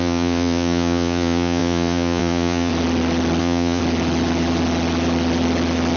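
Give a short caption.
Cessna 172 seaplane's piston engine and propeller droning steadily in flight, heard from inside the cabin.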